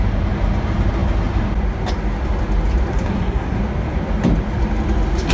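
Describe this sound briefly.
Steady low rumble inside a passenger train carriage.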